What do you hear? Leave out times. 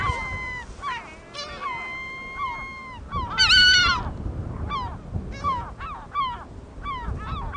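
Gulls calling.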